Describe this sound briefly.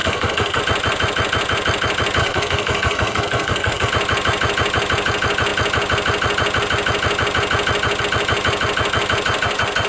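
Lister LT1 single-cylinder air-cooled diesel stationary engine running at a slow idle, with a steady chain of exhaust beats.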